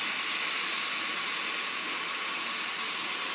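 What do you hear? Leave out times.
H0-scale model freight train, a diesel shunter pulling an open wagon, rolling along the track: a steady, hissy rolling noise of small wheels on the rails.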